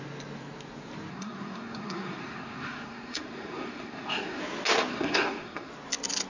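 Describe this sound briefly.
Small metal clicks and scrapes of a pick working at the seam of a DeWalt XRP 18V drill's front gearbox housing.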